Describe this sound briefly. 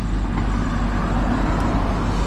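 Diesel engines of a dump truck and an excavator running.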